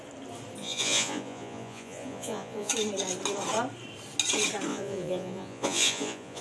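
A spoon stirring and scraping through mutton and masala in a cooking pot, with about four sharp clinks of the spoon against the pot.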